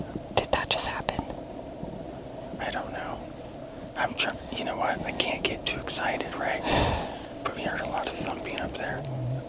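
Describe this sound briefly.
A man whispering, quietly talking in short phrases.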